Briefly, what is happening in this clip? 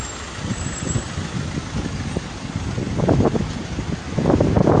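Street traffic: motor vehicles running and passing close by, a low rumble that swells and fades.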